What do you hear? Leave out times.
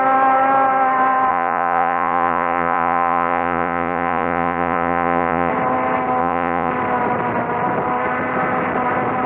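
SKY-HERO 'Little' quadcopter's electric motors and propellers whirring, heard from its onboard camera: a steady buzzing tone whose pitch wavers up and down with the throttle.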